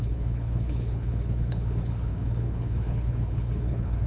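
Steady low hum under a few faint, short clicks and smacks of people eating crab.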